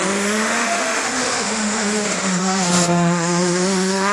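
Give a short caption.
Hill-climb race car engine at high revs accelerating up the course, its pitch rising and dropping several times through gear changes.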